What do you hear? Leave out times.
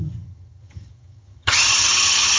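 A few light plastic clicks as the 18V BL1830 lithium battery is fitted to a Makita cordless drill.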